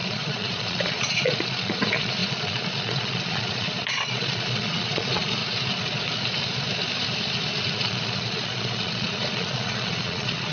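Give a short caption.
Diced pumpkin frying in hot oil in a pan.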